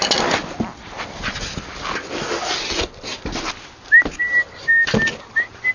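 Scuffing and scraping of a mat being dragged and lifted from under a semi truck, with two sharp knocks. Over the knocks comes a thin, high whistle of several short held notes lasting about two seconds.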